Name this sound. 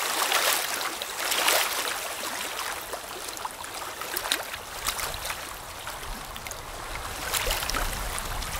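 aquarium water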